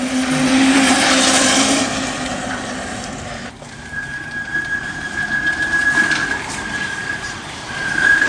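Electric motorcycle (a Honda CB750 converted to electric drive) riding past: a steady motor whine with a rush of tyre and wind noise that peaks about half a second in. After a cut, a thinner, high steady whine runs on as the bike rolls slowly in, stopping just before the end.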